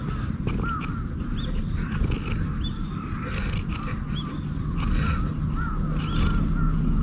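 Tabby cat purring steadily as it is stroked under the chin, with birds chirping in short calls in the background.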